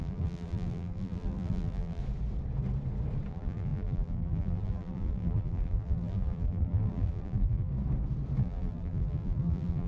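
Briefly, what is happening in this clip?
A car driving on a wet road, heard from inside the cabin: a loud, steady low rumble of engine and tyre noise.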